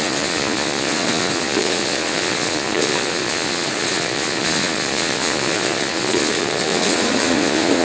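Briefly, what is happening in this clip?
Roach Gator Singulator powered roller conveyor running, its steel rollers rattling steadily as cardboard boxes travel over them, with a few sharp knocks along the way.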